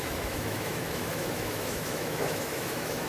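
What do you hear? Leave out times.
Steady, even hiss, with a few faint light clicks from a steel spoon against the steel plate and syrup bowl as sugar syrup is spooned on.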